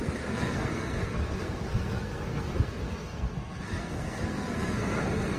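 Small sea waves breaking and washing up a sandy beach, with wind rumbling on the microphone. The surf swells twice, easing off briefly in between.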